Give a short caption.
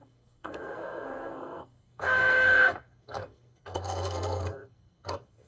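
Cricut Explore Air 2 cutting machine cutting copy paper on its mat.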